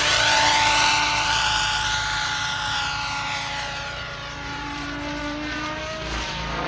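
Radio-controlled Banshee 850 model helicopter flying overhead: the steady whine of its rotor head and drivetrain, with tones that shift in pitch as it moves through the sky.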